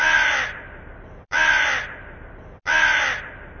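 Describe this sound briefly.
A crow cawing.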